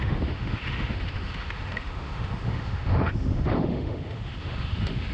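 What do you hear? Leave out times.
Wind buffeting the microphone of a mountain bike running fast down a gravel track, with the tyres rolling over loose stones.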